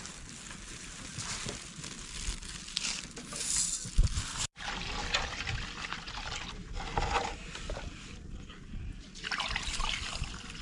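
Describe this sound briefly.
Water pouring and trickling from a metal pot into a plastic basin as rice is rinsed.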